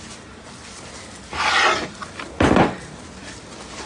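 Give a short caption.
Dishes being handled on a kitchen counter.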